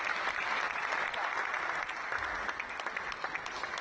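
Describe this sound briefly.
Audience applause in an arena greeting a won point.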